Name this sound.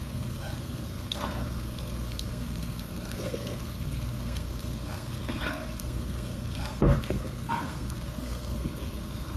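eating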